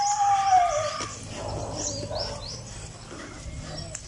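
An animal gives one long pitched call, about a second long, that falls in pitch at its end. Small birds then chirp several times with short high notes.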